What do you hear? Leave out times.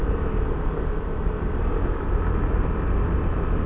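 Yamaha NMAX 155 scooter underway, its single-cylinder engine running steadily under heavy wind noise on the microphone.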